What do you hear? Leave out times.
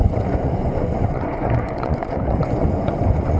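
Mountain bike riding a dirt forest trail: tyres rolling on dirt, with irregular clicks and rattles from the bike over bumps.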